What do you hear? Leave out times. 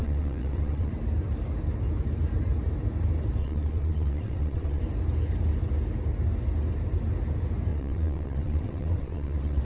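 Steady low rumble of engine and road noise heard from inside a bus driving through a road tunnel.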